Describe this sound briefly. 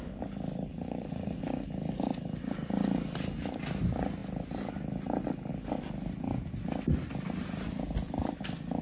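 Scottish Straight kitten purring, a steady low rumble.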